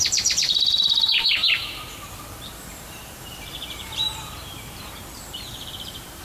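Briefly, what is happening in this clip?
Small birds chirping and calling over a steady low background hum.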